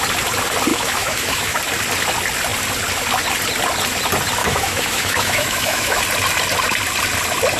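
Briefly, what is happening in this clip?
Water trickling steadily into a pond.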